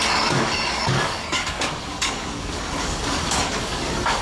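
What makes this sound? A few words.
metal parts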